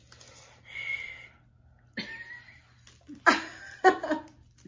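A person coughing several times in short, sudden bursts, the loudest about three and a half seconds in.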